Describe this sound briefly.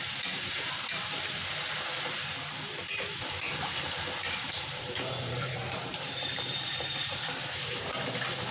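Whole-wheat puri deep-frying in hot oil in a kadhai: a steady sizzle, broken by sharp clicks and taps of a metal spatula working the puri against the pan.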